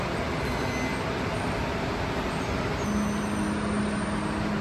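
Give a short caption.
Steady background noise of a restaurant beside an open kitchen, a ventilation-like hum with no voices.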